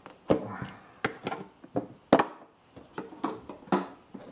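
Hands handling the white cardboard box and insert tray of an iPad package: a string of short, sharp knocks and taps, the loudest a little past halfway through.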